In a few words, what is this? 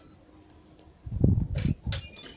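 hum, plastic bag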